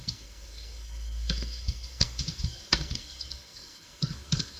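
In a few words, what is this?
computer keyboard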